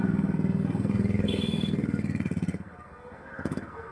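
A motorcycle engine running loud and close, then fading away about three seconds in. A brief high tone sounds over it midway.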